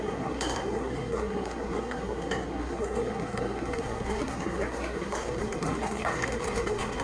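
Wire whisk beating a thin liquid sauce in a bowl: quiet, continuous liquid sloshing with faint ticks of the wires against the bowl.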